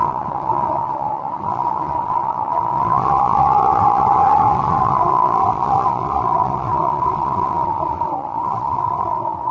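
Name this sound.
wind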